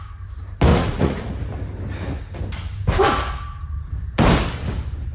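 A gymnast's tumbling on a sprung tumble track and landing on a crash mat: four sharp thuds, the loudest about half a second in, each ringing on briefly in the large gym hall.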